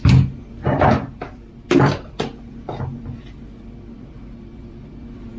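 Five or six sharp knocks and taps as plastic seasoning containers, a salt bottle and a red-capped shaker, are handled and set down on a kitchen worktop while chicken wings are seasoned with salt and pepper. A faint steady low hum runs underneath.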